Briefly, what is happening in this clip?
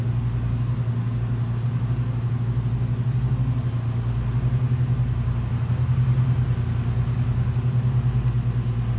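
A steady low hum.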